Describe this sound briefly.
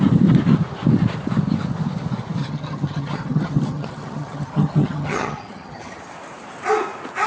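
A group of setters play-fighting.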